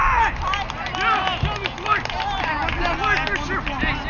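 Field sound of a soccer game: several players and spectators shouting and calling at once, with a loud shout right at the start.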